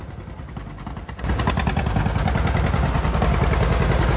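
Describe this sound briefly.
Green John Deere farm tractor engine running as the tractor drives by at close range, with a steady, even firing beat.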